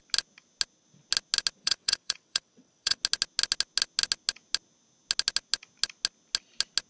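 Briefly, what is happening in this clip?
Short, sharp clicks, one per step, as a long on-screen menu list is scrolled.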